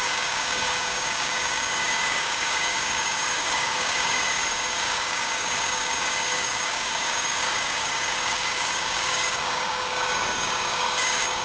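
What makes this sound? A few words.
CNC router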